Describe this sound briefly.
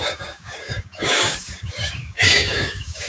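A man breathing hard from exertion during kettlebell squats: a string of sharp, noisy inhales and forceful exhales, roughly one breath per rep.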